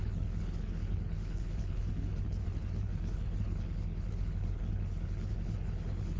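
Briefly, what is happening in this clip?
A Toyota AE86's five-valve 4A-G four-cylinder engine idling steadily, heard from inside the cabin.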